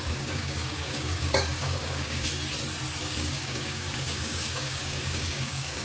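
Strips of meat sizzling in hot oil in a frying pan while a wooden spatula stirs them, over a steady low hum. A single sharp knock about a second in.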